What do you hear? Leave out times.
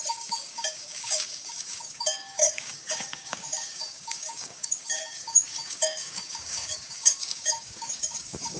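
Bells on a grazing flock of sheep clinking irregularly, many short ringing strikes at a few fixed pitches, with scattered soft clicks from the animals moving and feeding.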